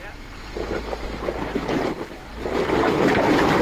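Jeep Wrangler Rubicon's engine running as the Jeep crawls over wet rocks, getting louder about three seconds in, with voices in the background.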